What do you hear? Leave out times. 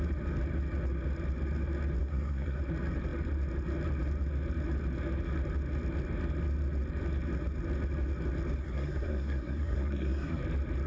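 Steady, loud wind rush buffeting the microphone of a handlebar-mounted GoPro Hero 2 on a moving bicycle, heaviest in the low rumble.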